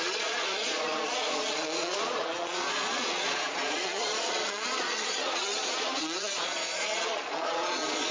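Several 1/5-scale petrol RC off-road trucks racing, their small two-stroke engines revving up and down over one another without a break.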